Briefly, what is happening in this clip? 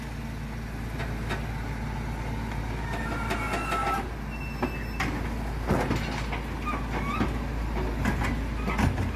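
Six-cylinder diesel engine of a MAN TGM 18.290 recycling compactor truck running at the kerb.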